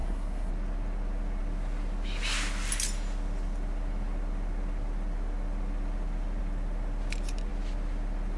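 A steady low drone, with a short hiss about two seconds in and a few faint clicks about seven seconds in.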